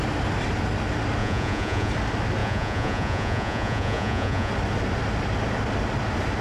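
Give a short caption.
Diesel semi-truck engine running steadily as the tractor-trailer backs up slowly, a constant low hum that stays level throughout.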